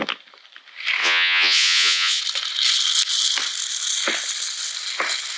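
Loud, steady close-up rustling noise starting about a second in, with small clicks and a few soft knocks in it.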